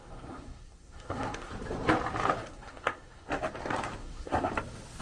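Footsteps scuffing and tapping irregularly on the floor of an old coal-mine tunnel, echoing off the rock. The sounds are soft, and a steadier shuffling noise builds near the end.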